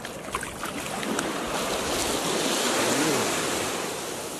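Small waves washing onto a sandy shore, the surf rising to a swell in the middle and easing off near the end.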